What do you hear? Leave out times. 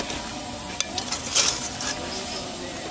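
Samosas deep-frying in hot oil in a metal pan, a steady sizzle. There are a few sharp clicks as a wire skimmer knocks against the pan and turns them.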